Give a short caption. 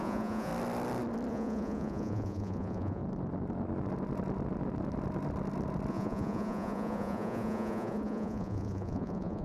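KTM 1290 Super Duke R's V-twin engine pulling hard, its pitch rising under acceleration and easing off through the corner.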